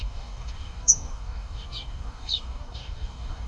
Berlin, Tempelhofer Feld - field ambience /w birds
08:06 Berlin, Tempelhofer Feld - field ambience
Deutschland, 27 July, 08:06